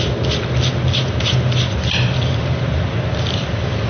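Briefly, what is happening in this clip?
Hands assembling a plastic handheld microphone: small clicks and taps as parts are fitted.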